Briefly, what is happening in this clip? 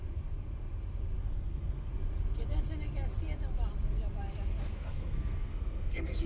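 Steady low road and engine rumble inside the cabin of a Fiat Egea Cross 1.6 Multijet diesel estate while it is being driven.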